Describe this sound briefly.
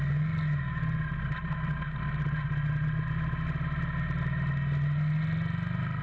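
Motorcycle engine running under way, heard from the rider's own bike, its pitch rising and falling with the throttle.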